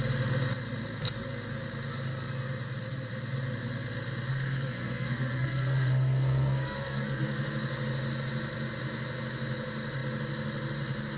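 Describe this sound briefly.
New Holland tractor engine running steadily as the tractor drives along a road, its note shifting a little with the throttle, under a constant hiss of wind and road noise.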